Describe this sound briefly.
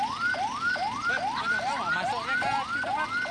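Ambulance siren sounding in a fast yelp.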